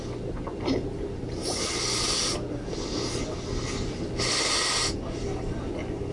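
A person breathing hard through the nose, two long huffs about two and a half seconds apart, the second the louder, from the burn of a mouthful of horseradish. A short click about a second in.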